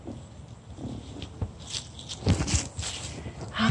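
A kitten rolls and scuffles in grass and dry leaves, with soft rustles and a few light taps. Near the end it gives one meow that rises and then falls in pitch.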